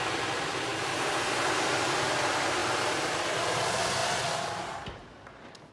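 Water poured into two preheated cast-iron pans in a hot oven, flashing to steam with a loud, steady hiss that dies away about four and a half seconds in. This is steam being made for baking rye bread, which likes a lot of steam.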